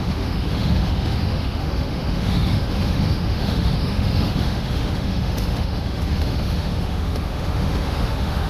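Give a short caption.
Steady road noise inside a vehicle cabin at highway speed: a deep rumble from tyres and drivetrain with a rushing wash of wind, some of it buffeting the phone's microphone.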